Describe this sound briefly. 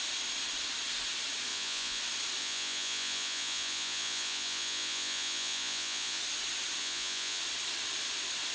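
JetCat P200-RX model gas turbine running at a steady speed: a loud rushing hiss with a high, unchanging whine.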